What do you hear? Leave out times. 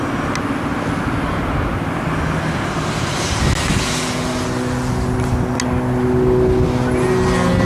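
Electric motor and propeller of a radio-controlled PA Extra MX aerobatic model plane.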